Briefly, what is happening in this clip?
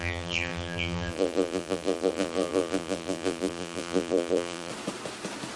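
A few short bird chirps over outdoor background noise.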